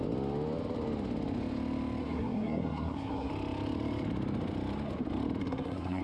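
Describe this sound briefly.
Enduro dirt bike engines running, the nearest one revving up and down under changing throttle so that its pitch keeps rising and falling.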